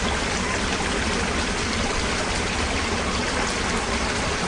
stream sound 2
ambient recording of a small stream in Auckland New Zealand part 2 - this is within earshot of a road though mostly usable
stream, creek